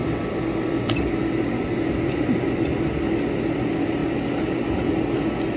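A steady fan-like hum runs throughout, while a wire whisk stirs thick wet batter in a glass bowl, giving a soft squishing with a few light clicks as it touches the glass.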